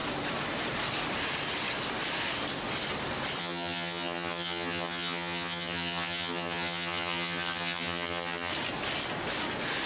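Industrial lockstitch sewing machine stitching a waistband seam: a loud, steady mechanical din with a fast clatter of needle strokes that thickens about two and a half seconds in and again near the end.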